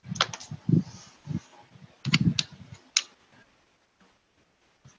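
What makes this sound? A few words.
Lego bricks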